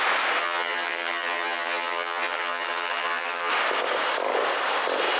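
Steady city traffic noise heard from a car slowing in traffic, with a brief high-pitched squeal near the end.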